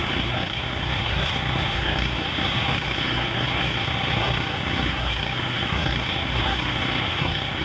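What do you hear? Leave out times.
A PowerBack 5000-watt generator's 9 HP Briggs & Stratton Vanguard OHV single-cylinder engine runs steadily.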